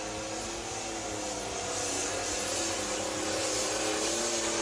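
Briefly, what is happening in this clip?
Ford 9600 pulling tractor's diesel engine at full throttle hauling a weight-transfer sled, getting steadily louder.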